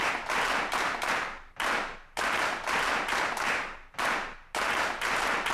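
Many hands clapping in unison in a steady rhythm: four claps, a pause, one clap, and the pattern repeats. Each clap rings out briefly before the next.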